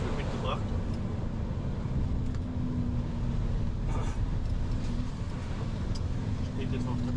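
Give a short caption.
Mercedes-Benz Actros SLT heavy-haulage tractor's diesel engine running with a steady low rumble, heard from inside the cab while driving.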